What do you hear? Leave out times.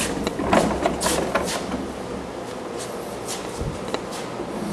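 A cloth rag rubbing stain into a wooden cabinet top in quick scratchy strokes.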